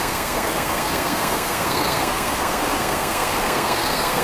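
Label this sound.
bird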